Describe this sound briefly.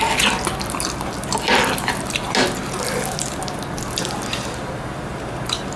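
Spoons scraping and clicking against a frying pan as fried rice is scooped out.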